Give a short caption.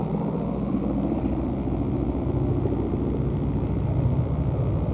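Small single-engine propeller plane flying overhead, its engine droning steadily.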